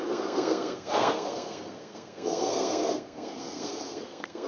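A man breathing audibly close to the microphone, mixed with the rustle of his movement, in several short noisy bursts.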